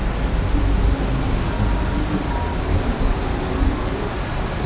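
Steady city street traffic noise, vehicles running along the street with an even hum and hiss and no distinct single event.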